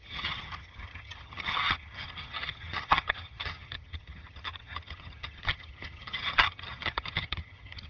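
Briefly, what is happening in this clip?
Mountain bike riding fast down a rough dirt trail: continuous tyre noise on the dirt with frequent irregular knocks and rattles of the bike over bumps, roots and stones.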